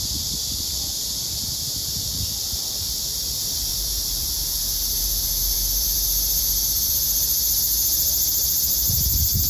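Cicadas singing in chorus: a high, continuous buzz that swells steadily louder and takes on a fast pulsing near the end.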